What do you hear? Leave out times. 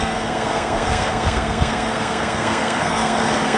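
Snowdon Mountain Railway diesel rack locomotive climbing while pushing its passenger carriage.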